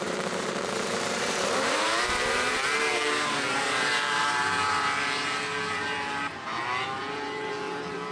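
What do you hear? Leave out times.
Snowmobile engines revving up and down. Their pitch rises and falls again and again.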